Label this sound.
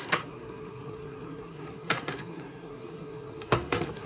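slide projector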